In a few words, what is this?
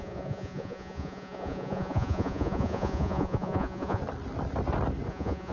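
motorboat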